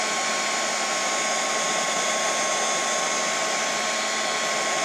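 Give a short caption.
Small handheld heat gun running steadily, blowing hot air to shrink heat-shrink tubing over wire joints, with a thin steady whine over the blowing.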